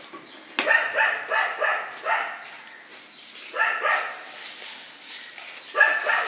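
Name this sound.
dog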